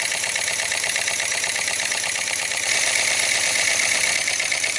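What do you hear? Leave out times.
Single-cylinder vertical model steam engine running fast, with rapid, even exhaust beats and hiss.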